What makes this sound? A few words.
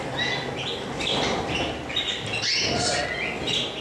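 canary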